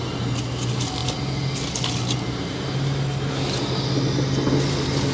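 A steady, low, fixed-pitch machine hum, like a motor running, with a few faint light ticks.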